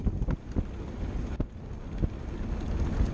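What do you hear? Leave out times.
Wind buffeting the microphone over the steady rumble of an Orbea Laufey hardtail mountain bike's tyres rolling over a rocky dirt trail. The bike rattles with a few sharp knocks as it hits rocks.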